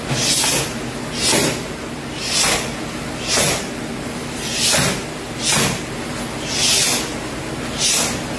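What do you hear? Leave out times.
A karateka performing a kata: short, sharp swishes with each fast technique, about fifteen in all at irregular spacing.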